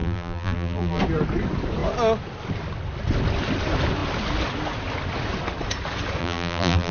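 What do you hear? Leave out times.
Wind buffeting the microphone over boat and sea-water noise while a hooked striped bass is reeled to the boat.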